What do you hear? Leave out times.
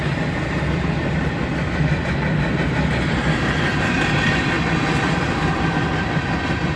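Long freight train passing: the continuous, steady rolling noise of boxcars and tank cars on the rails.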